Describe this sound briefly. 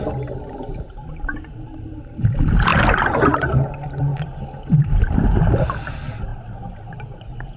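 Scuba regulator breathing underwater.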